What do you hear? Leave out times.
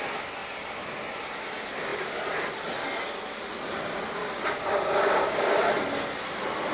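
Pressure-cleaner jet rinsing degreaser off a greasy barbecue's lid and hotplate.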